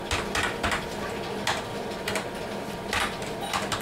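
A handful of faint, scattered computer keyboard keystrokes, about six taps at uneven intervals, as text is edited in a document.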